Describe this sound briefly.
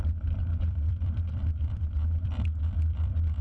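Steady low rumble from a mountain bike riding fast over forest dirt and gravel tracks, picked up by a handlebar-mounted GoPro: wind and tyre noise on the microphone with frequent small rattles and clicks from the bike.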